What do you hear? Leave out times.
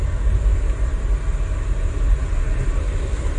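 Car driving slowly on a narrow rough lane, heard from inside the cabin: a steady low rumble of engine and tyres.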